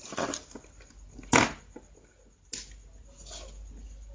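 Handling noise from multimeter test probes and a mobile phone battery being moved on a tabletop: a few scrapes and small knocks, the loudest a sharp knock about one and a half seconds in.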